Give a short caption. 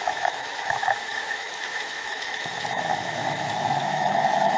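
Underwater sound picked up through a camera's waterproof housing: a steady watery hiss with scattered sharp clicks and crackles.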